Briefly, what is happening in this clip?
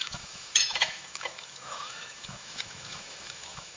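Two 17 mm wrenches working the front axle nut of a Yamaha Majesty 125 scooter: scattered light clicks and scrapes of the tools.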